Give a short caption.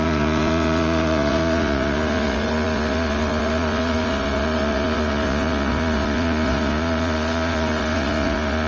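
A model biplane's engine running steadily on the ground with its propeller turning, held in place by hand.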